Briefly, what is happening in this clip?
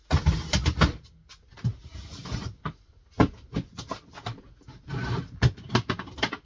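Rummaging through clear plastic storage boxes: irregular bursts of rustling, scraping and sharp plastic knocks as items are moved about.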